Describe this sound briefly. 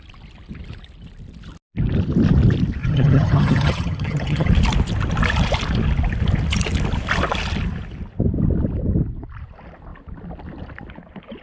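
Kayak out on open water: wind rushing across the microphone with water lapping and splashing at the hull.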